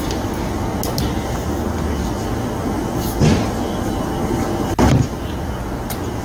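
Small clicks and knocks of a screwdriver and metal carburetor parts being handled as a blower's carburetor is taken apart, with a short thud a little past halfway and one sharp knock about four and a half seconds in, the loudest sound.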